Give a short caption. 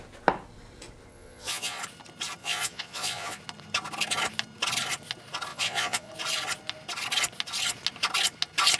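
Wooden rabbet plane cutting a rabbet along the edge of a board, the blade rasping off shavings with each stroke.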